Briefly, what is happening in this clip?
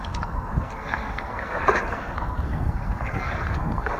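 Shallow seawater lapping and sloshing in small splashes, with wind rumbling on the microphone.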